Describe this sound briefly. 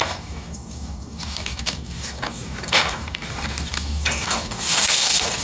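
Protective paper wrap on a new iPad rustling and crinkling as it is handled and peeled off, with scattered light clicks and taps of handling.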